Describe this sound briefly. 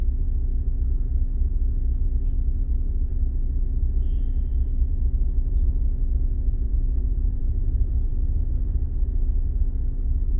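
Double-decker bus standing at idle in traffic, heard from inside the upper deck: a steady low rumble with a steady hum.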